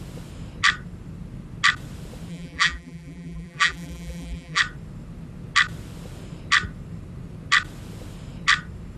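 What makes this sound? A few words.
clock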